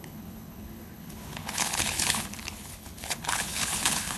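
USPS padded flat-rate mailer being opened by hand, its packaging crinkling and crackling in irregular bursts that start about one and a half seconds in.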